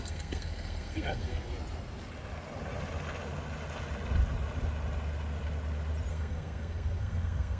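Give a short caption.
Tow vehicle's engine running steadily at low speed while it takes up tension on the tow bar, with a few sharp knocks and brief faint voices.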